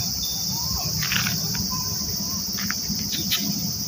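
Steady, high-pitched chorus of insects, crickets, on a summer evening.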